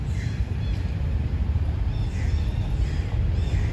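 Short, high, falling animal calls repeating every second or so over a steady low rumble.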